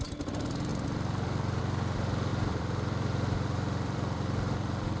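Honda HRX476C2 lawnmower's single-cylinder four-stroke engine catching right after a brisk pull on the recoil starter, starting abruptly and then running steadily.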